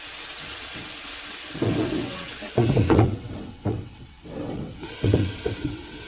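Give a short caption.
Pork chops and sausages sizzling steadily in a frying pan, with light clicks and scrapes of a utensil moving them.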